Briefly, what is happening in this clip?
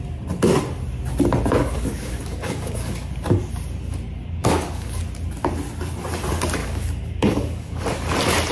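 Cardboard shipping box being cut open with scissors and handled. A few sharp knocks and thuds come first.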